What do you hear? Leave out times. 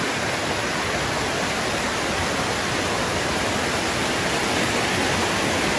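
Shallow water of Dunn's River Falls rushing and splashing steadily over the broad rock shelves of its terraced cascade.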